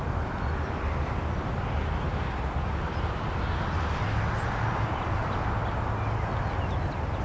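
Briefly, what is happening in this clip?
Steady low rumble of jet airliner engines across an airfield, swelling and easing slightly.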